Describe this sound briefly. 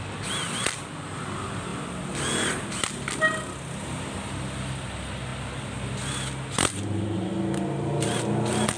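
Clinks and knocks of metal tools and engine parts being handled during motorcycle engine work, over a steady low hum.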